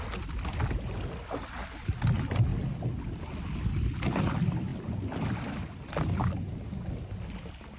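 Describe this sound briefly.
Wind buffeting the microphone and water slapping against a small boat at sea, in uneven gusts and surges.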